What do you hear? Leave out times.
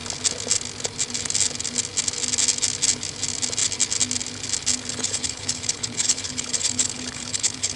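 Steady fine crackling patter over a hiss, with a low steady hum underneath, picked up by the microphone of a nest-box webcam.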